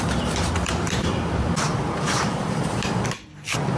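Slicker brush strokes through a cat's coat: soft repeated scratchy brushing, with a few sharp clicks about a second in and again near three seconds.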